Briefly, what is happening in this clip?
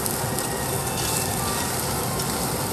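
Slices of meat sizzling steadily on a tabletop yakiniku grill, with scattered light clicks of metal tongs turning them.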